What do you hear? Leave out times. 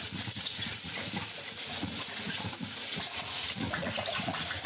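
Water running steadily from a tap into a sink, with faint voices in the background.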